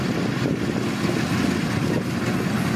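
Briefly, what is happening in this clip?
Kubota crawler combine harvester running and cutting rice: a steady engine drone mixed with the clatter of its machinery.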